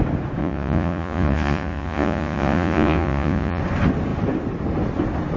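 Wind buffeting the microphone over the low rumble of a Caterpillar 320D excavator at work, with a few short crunching scrapes as its bucket bites into a large block of packed snow.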